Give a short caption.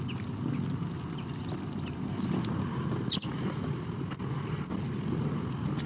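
Finches such as hawfinches and bramblings feeding on a tray of sunflower seeds: sharp, scattered pecks, seed-cracking clicks and short chip calls.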